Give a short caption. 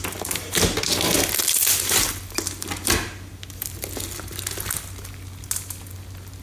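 Hands squishing, squeezing and pressing glossy slime mixed with makeup and glitter, giving irregular wet crackles and pops, with a couple of quieter pauses while the slime is left alone.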